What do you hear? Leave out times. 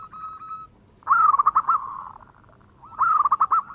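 Zebra dove (perkutut) cooing.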